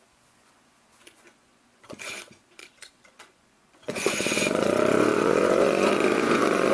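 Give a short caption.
A 1941 Fichtel & Sachs 1.5 hp two-stroke stationary engine being started. A few short rattles come first.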